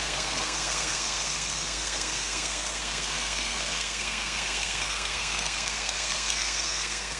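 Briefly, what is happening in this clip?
N gauge model trains running on the layout: a steady hiss and rumble of small motors and wheels on the track.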